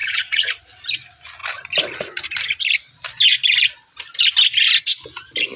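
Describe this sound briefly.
Budgerigars chattering: quick, warbling chirps in short bursts with brief gaps between them.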